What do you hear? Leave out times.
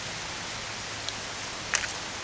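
Steady rain hiss.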